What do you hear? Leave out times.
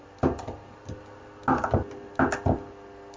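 Battery spot welder firing one weld pulse after another, welding nickel strip onto Samsung 30Q 18650 cells.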